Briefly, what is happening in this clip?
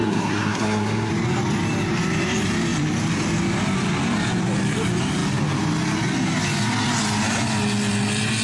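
Engines of several dirt-track fun-car racing cars running hard together, their pitch rising and falling with the throttle as they race around the track.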